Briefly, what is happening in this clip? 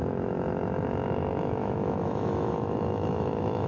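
Motorcycle engine running at riding speed over a steady rush of noise.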